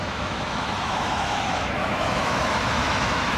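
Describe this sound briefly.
Jet airliner on final approach: a steady rushing engine noise that grows gradually louder as the aircraft nears.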